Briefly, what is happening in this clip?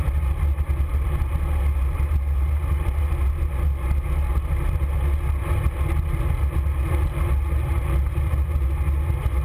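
Steady low rush of wind buffeting the microphone of a camera mounted on a road bicycle riding at speed, mixed with road noise.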